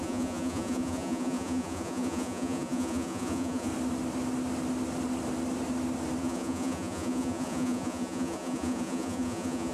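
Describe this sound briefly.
Steady hum inside the cab of a standing MUNI light-rail vehicle: a constant low drone with a light hiss from the car's onboard equipment, unchanging throughout.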